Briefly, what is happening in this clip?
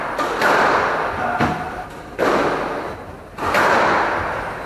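Squash ball struck hard during a rally.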